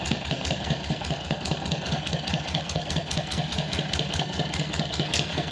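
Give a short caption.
SD 25 hp Chinese single-cylinder diesel engine running at a steady speed, its exhaust beats closely and evenly spaced.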